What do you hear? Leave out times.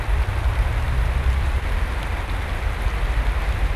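Light rain falling in spring woodland: a steady, even hiss with a low rumble underneath.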